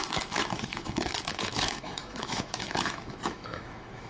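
Foil wrapper of a Prizm basketball card pack being torn open and crinkled by hand: a dense run of crackles that dies away about three and a half seconds in.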